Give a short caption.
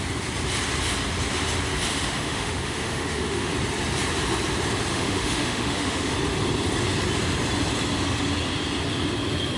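Regional electric multiple unit passing.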